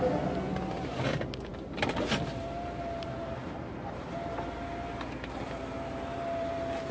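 Electric power-window motor of a 1983 Cadillac Seville running as the door glass moves. It gives a steady whine in four separate runs that stop and start, with a few clicks between the first runs. The car's engine idles underneath as a low hum.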